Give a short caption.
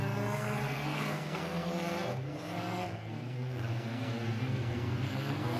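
Demolition derby cars' engines revving hard, their pitch rising and falling again and again. Loud and continuous.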